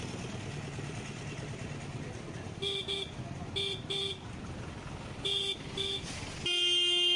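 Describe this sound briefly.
Street traffic noise.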